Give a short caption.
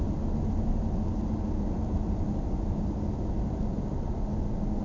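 Car driving slowly, with a steady low hum of engine and road noise.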